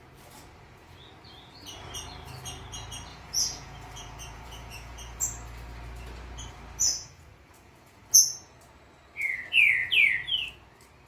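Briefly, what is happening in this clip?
Caged songbirds calling.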